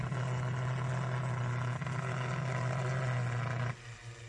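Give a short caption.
Crop-spraying drone's fogger unit and propellers running together as one loud, steady low hum.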